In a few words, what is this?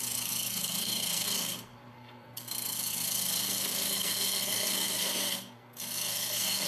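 wood lathe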